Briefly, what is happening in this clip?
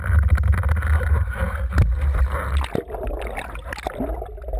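Water rushing and splashing against a windsurf board planing at speed, under a heavy, steady rumble of wind buffeting the microphone.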